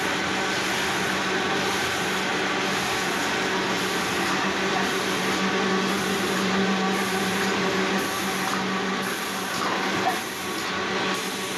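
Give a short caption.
SWAFM 1050 thermal laminating machine running while it feeds and laminates printed sheets.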